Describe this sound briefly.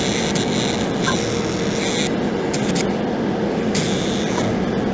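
Small rotary tool with a diamond bit running steadily, grinding a cross slot into a stripped screw head so it can be twisted out.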